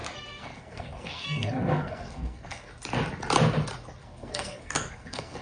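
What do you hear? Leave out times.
Cat eating dry kibble from a ceramic bowl: a run of faint, irregular crunching clicks as it chews.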